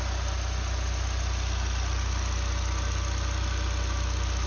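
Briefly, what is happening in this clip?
Honda S2000's F22C 2.2-litre inline-four DOHC engine idling steadily, heard close up from the open engine bay. It runs evenly with no abnormal noises, as the seller judges it.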